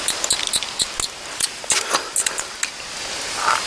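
A run of sharp, light clicks, about four a second and uneven, that stops about three seconds in.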